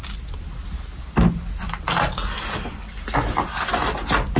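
Small plastic measuring cup and resin bottle handled on a work table: a few soft knocks and clicks, the loudest about one and a half seconds in and a cluster near the end.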